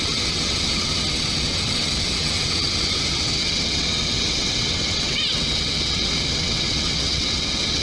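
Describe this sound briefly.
Jet ski engine running steadily at high revs, driving water up the hose to a flyboard, heard from on board the craft.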